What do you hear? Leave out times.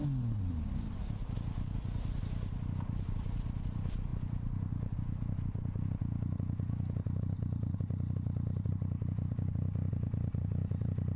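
Yamaha MT-09 inline-three engine pulling with rising revs.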